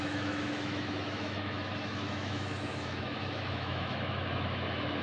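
Heavy diesel dump trucks driving past in a convoy: a steady, even engine drone with tyre noise.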